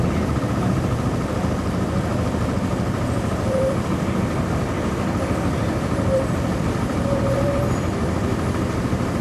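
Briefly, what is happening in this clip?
Cummins ISC inline-six diesel engine of a 1999 NovaBus RTS transit bus running steadily, heard from inside the bus.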